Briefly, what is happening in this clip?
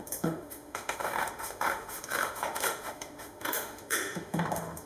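Hands laying and pressing carbon fiber cloth onto a motorcycle-part mold at a workbench: irregular taps, clicks and rustles of cloth and tools being handled.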